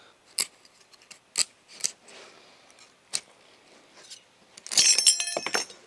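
Fillet knife scraping and clicking against a gar's hard, armour-like bony scales: a handful of separate sharp clicks, then about a second of loud, crunching, grating strokes near the end as the blade saws through.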